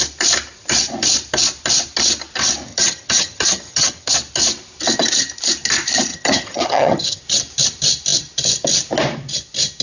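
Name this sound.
wire brush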